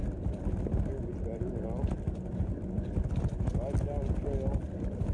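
Wind buffeting a phone's microphone while cycling: a steady, gusty low rumble. A man's voice comes through muffled at times in the second half.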